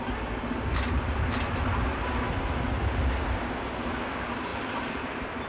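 Slow-revving diesel engine (a 'langzaamloper') of an inland motor cargo barge, running steadily under way with a low rumble and a faint steady hum. A few short sharp clicks sound over it.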